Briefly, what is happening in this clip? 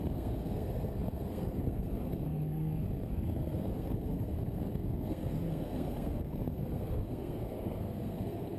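1995 BMW 318i four-cylinder engine accelerating hard.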